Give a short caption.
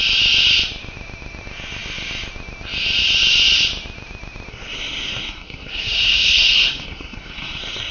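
Young barn owls giving long, rasping hisses.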